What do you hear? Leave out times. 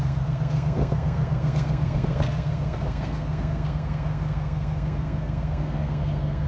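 A vehicle engine idling steadily close by, a low even rumble.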